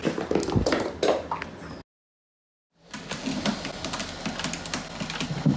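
Scattered light knocks as a cat runs across the room. Then, after a second-long gap of dead silence, a fast run of claws scratching and raking a sisal-rope scratching post, with a thump near the end as the cat climbs.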